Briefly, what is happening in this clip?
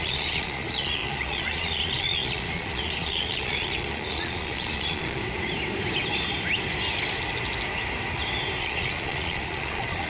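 Dusk savanna ambience: a steady high-pitched insect chorus with many short, scattered high chirps over a low background hiss.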